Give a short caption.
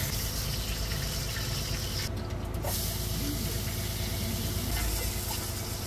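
A boat's engine running steadily.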